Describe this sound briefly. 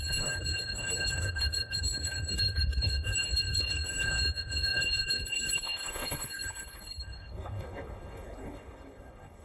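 Balinese priests' brass handbells (genta) rung continuously with a fast, even shimmer of high ringing tones, over a steady low rumble.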